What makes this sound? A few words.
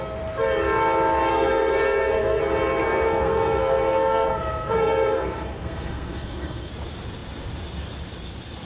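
train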